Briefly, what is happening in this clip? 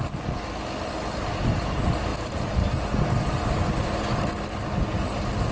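A John Deere 7830 tractor's six-cylinder diesel engine and a Grimme SE 170-60 twin-row potato harvester running together under load at work in the field, a steady mechanical din.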